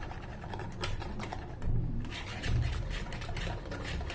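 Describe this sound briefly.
Wire whisk beating thick gram-flour (besan) batter in a bowl: a rapid, steady rattle of wire strokes scraping through the batter and against the bowl, the batter being beaten smooth to work out lumps.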